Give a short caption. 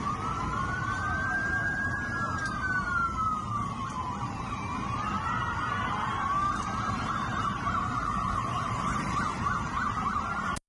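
Several police motorcycle sirens wailing at once, their pitches rising and falling out of step with each other over a low rumble.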